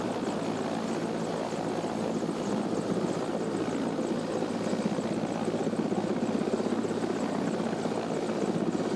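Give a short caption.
Helicopter running steadily, a continuous engine and rotor noise with no break.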